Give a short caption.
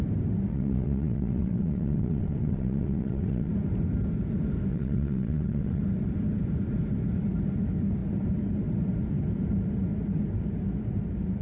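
Cabin noise of a Boeing 737-700 on its landing rollout: a loud, steady low rumble from the jet engines and the wheels rolling on the runway.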